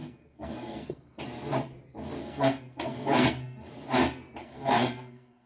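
Vertical modular top-load washer agitating with an empty tub on its short agitate cycle: a steady motor hum under a hissing swish with each stroke of the agitator, about five strokes, growing louder, and the motor stops near the end. The newly replaced gearcase, bearings and seal are being run in to seat.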